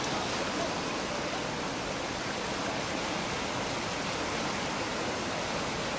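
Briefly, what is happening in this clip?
River in flood: fast, muddy water rushing steadily, a continuous even wash of moving water.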